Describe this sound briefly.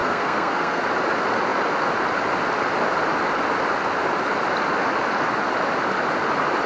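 Shallow mountain river babbling steadily over rocks and riffles.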